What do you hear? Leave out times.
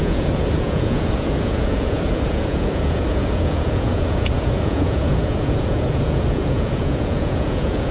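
Steady low rumble of wind buffeting the camera microphone.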